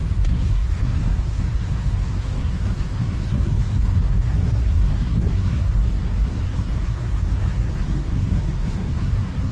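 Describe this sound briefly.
Steady rain falling during a thunderstorm, with low thunder rumbling underneath.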